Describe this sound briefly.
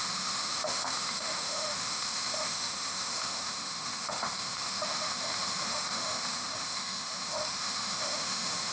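Prawns, chopped onion stalks and potato sizzling as they fry on high heat in a black wok, stirred with a wooden spatula that knocks against the pan now and then.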